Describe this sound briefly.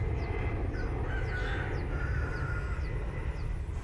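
A passing engine.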